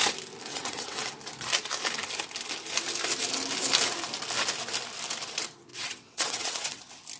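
Clear plastic packaging crinkling and crackling as hands handle a bag of small bagged acrylic diamond-painting drills and take the little bags out, with brief pauses about five and a half seconds in.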